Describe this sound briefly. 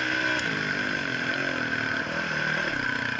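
Dirt bike engine being ridden over rough trail, its pitch rising and falling constantly as the throttle is worked.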